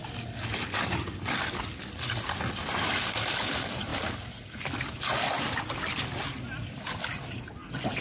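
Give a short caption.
Shallow muddy water sloshing and trickling as hands grope through mud and tangled water hyacinth. There are irregular splashes and wet crackles throughout.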